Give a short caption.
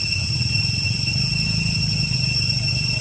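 A low engine-like rumble under a steady high-pitched whine in several fixed tones.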